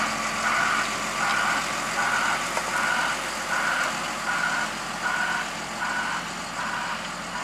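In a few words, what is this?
front-end loader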